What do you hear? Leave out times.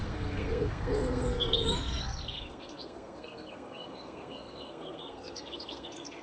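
Birds calling and chirping.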